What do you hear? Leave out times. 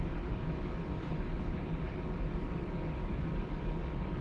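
TTC Flexity Outlook streetcar in motion, heard from on board.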